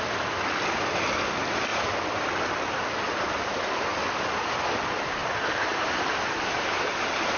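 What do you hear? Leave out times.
Steady wash of ocean surf on a beach.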